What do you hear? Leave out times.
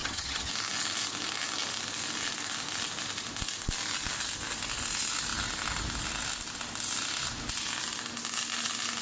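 MIG (gas-shielded) welding arc from a PoWer Mig 500 welder, crackling and sizzling steadily with a couple of sharp pops.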